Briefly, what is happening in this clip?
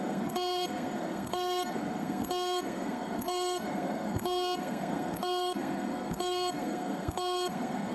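TIG welding arc on an HTP Independence 210 AC/DC switching on and off automatically in stitch (spot) mode for an autogenous seam.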